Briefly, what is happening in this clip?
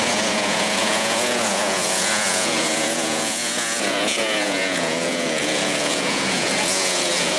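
Modified four-stroke 125 cc underbone motorcycles racing on a dirt track, the engines revving up and dropping back again and again as the riders work the throttle and gears.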